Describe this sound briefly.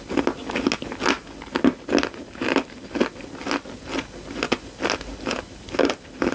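Close-miked crunching of dry chalk being chewed.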